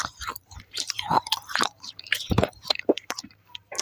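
Pieces of a broken baked-clay saucer being bitten and chewed right at a lavalier microphone: an irregular run of sharp, gritty crunches.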